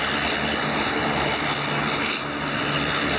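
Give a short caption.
De Havilland Otter floatplane's engine and propeller droning steadily as the plane taxis on the water.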